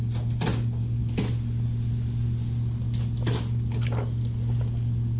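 A steady low hum, with a few faint, light clicks and rustles of small plastic game pieces and bags being handled on a table.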